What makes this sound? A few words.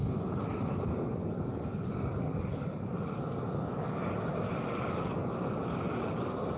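torch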